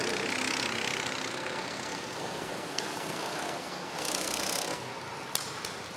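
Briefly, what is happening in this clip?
Go-kart engines buzzing as karts lap the track, the engine note shifting as they pass.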